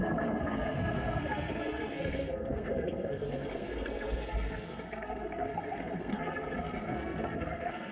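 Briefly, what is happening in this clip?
Scuba regulator breathing heard underwater: a churning, bubbling exhalation noise, broken at irregular intervals by short hissing inhalations.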